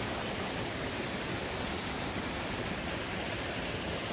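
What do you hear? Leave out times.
Small mountain waterfall and stream rushing over rocks: a steady hiss of falling and running water.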